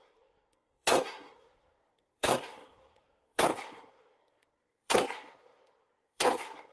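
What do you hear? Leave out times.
Taurus GX4 XL 9mm pistol firing ten shots: six slow, evenly spaced shots.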